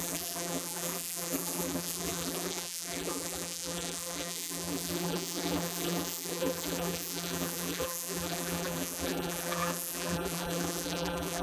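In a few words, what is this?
steam locomotive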